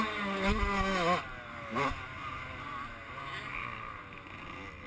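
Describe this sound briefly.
Dirt bike engine revving up and down as the rider works the throttle and shifts gears on a motocross track, with wind noise on the microphone.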